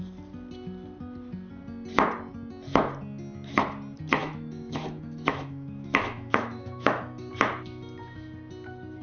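Kitchen knife slicing a cucumber on a wooden cutting board: about ten crisp cuts at a little under two a second, starting about one and a half seconds in and stopping about seven and a half seconds in.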